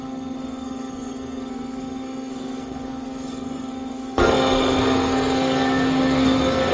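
Cortini L300 milling machine's spindle running with a steady hum while its cutter takes a straight cut in a piece of aluminium. About four seconds in, the sound abruptly gets louder and noisier.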